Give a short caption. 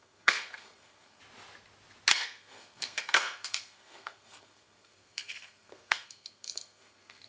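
Metal and polymer parts of a WE MSK (Masada ACR) gas blowback airsoft rifle clicking and clacking as it is handled: the upper and lower receivers are fitted together and the controls are worked. Irregular sharp clicks, some in quick clusters.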